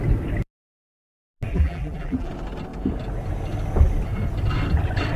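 Steady low water gurgling and sloshing, with a few soft knocks. The sound cuts out completely for about a second near the start.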